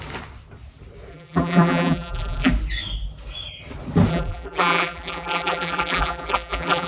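Rustling and light knocks from cross-stitch projects and their bags being handled. About two and a half seconds in come a couple of faint, short, high chirps from a pet bird.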